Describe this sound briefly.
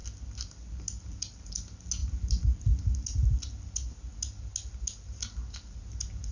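A five-week-old British Shorthair kitten eating shredded meat food from a plate.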